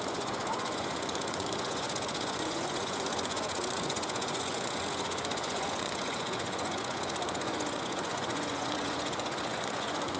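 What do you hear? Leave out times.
Fishing boats' engines running steadily as the boats come in, under a constant hiss of surf and wind.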